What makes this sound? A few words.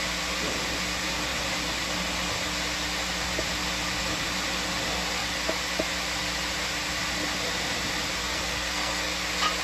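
hum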